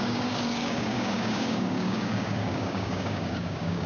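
A pack of stock V8 dirt-track race cars running at speed, several engines droning together steadily.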